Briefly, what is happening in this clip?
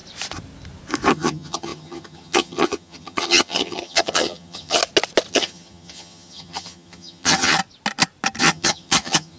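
Thin clear plastic drinking cups being handled, flexed and pushed into one another: irregular runs of crackling and clicking plastic.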